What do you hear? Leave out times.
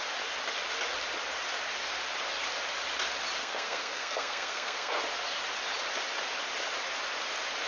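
Steady rain hitting a window pane: an even hiss with many separate drop hits, close and sharp, at irregular moments.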